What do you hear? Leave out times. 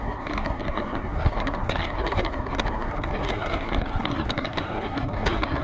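Steady road and engine noise of a car driving on a highway, with scattered ticks.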